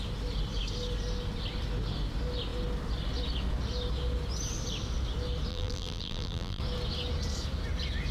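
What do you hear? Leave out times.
Garden ambience of small birds chirping and twittering.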